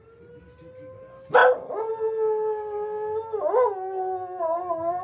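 Soft-coated wheaten terrier howling at a fire whistle: one long howl starting about one and a half seconds in, wavering about halfway and dropping in pitch as it ends. Under it the fire whistle sounds a steady tone that rises briefly at the start and then holds.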